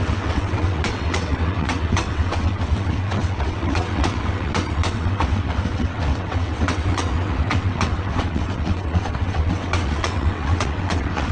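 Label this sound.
train coaches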